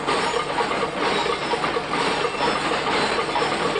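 Continuous mechanical rattling and clatter with a hiss, repeating several times a second, like a vehicle in motion.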